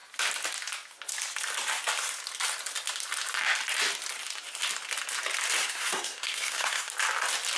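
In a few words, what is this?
plastic wrapper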